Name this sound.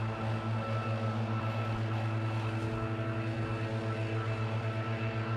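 leaf blower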